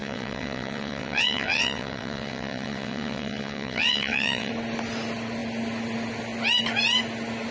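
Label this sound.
parrot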